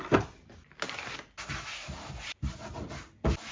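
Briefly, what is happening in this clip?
Small cosmetic items and bottles clicking and knocking as they are set into clear plastic drawer organizers, with soft handling rustles in between.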